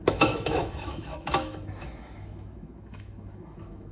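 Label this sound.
pot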